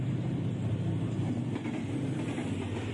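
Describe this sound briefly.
A diesel locomotive passing close.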